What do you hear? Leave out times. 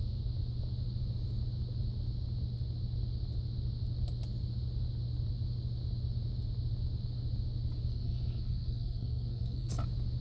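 Steady low electrical hum with a faint high whine.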